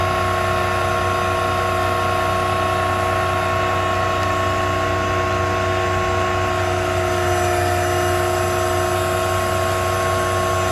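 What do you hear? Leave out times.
Truck-mounted Auto Crane in operation: a steady mechanical hum and whine that shifts slightly in pitch a few times.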